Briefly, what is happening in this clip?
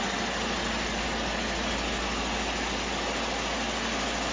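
A 2020 Detroit Diesel DD13 inline-six diesel engine on a test run.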